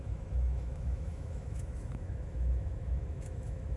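Low, uneven rumble inside the cabin of a Porsche Macan rolling slowly over a gravel track, with a few faint ticks.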